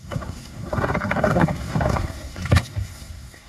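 A steel log chain rattling and clinking as it is lifted and handled, with one sharp metal clank a little under three seconds in, the loudest moment.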